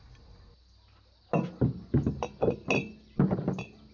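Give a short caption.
Scattered knocks, taps and clinks of hand food preparation.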